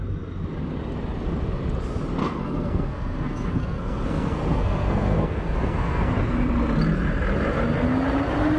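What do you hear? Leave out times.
Road traffic on a town street, cars passing, under a steady low rumble of wind across the microphone while cycling.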